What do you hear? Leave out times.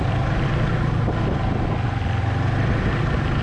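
Ski-Doo Expedition SE snowmobile engine running steadily under way on a trail, a continuous even drone.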